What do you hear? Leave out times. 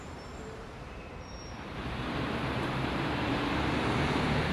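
Road traffic with a vehicle passing.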